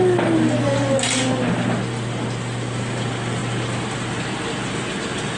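Two sharp clinks of a pan against a plate about half a second and a second in, as thick sauce is scraped out of the pan onto the plate, then a steady background hiss.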